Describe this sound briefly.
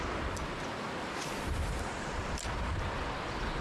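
Steady rushing of river water running over a shallow rocky riffle.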